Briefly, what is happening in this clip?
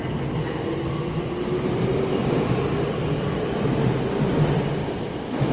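Tokyo Metro 9000 series electric train accelerating away from the platform: the motors whine, rising slowly in pitch, over the rumble of wheels on rail as the cars pass close by.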